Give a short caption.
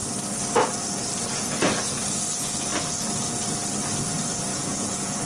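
Sea bream fillets sizzling as they fry in butter in a nonstick frying pan, with scattered pops and clicks.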